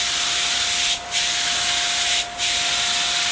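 Backwash spray jets of a rotating drum filter spraying pressurized water at about 90 psi onto the mesh screens, cleaning sediment off them. This makes a steady hiss that dips briefly about every second and a quarter, with a steady hum underneath.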